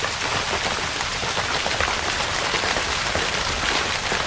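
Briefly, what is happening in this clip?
Steady rain falling on a tent's fabric: a constant hiss of rain with many individual drop hits at an even level.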